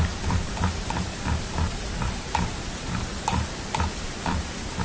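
Computer mouse scroll wheel ticking through its notches: a run of light clicks, about four a second.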